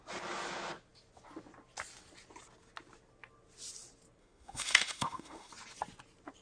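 Table-top handling noises: a sheet of paper rustling and sliding, and a clear plastic box being picked up and set down, with scattered light clicks and a sharper knock about four and a half seconds in.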